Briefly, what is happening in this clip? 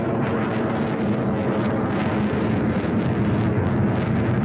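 Mitsubishi F-2 fighter jet flying past.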